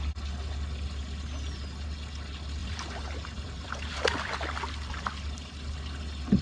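A hooked fish splashing and thrashing at the lake surface beside a boat, a cluster of sharp splashes about three and a half to four and a half seconds in, over water trickling and a steady low hum. A couple of dull thumps come near the end.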